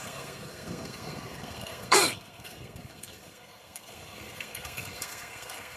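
Steady road and wind noise while cycling along a highway, with one short, loud cough about one and a half seconds in.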